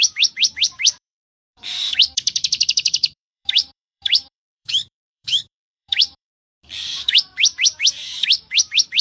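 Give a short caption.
Common tailorbird singing.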